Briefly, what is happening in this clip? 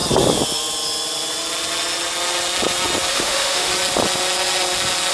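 Brushless quadcopter motors and propellers: a faint steady whine.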